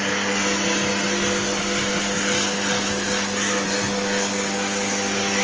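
Vacuum cleaner running steadily, a constant motor hum under the hiss of air being drawn through its hose, as the nozzle is worked over a dog's short coat.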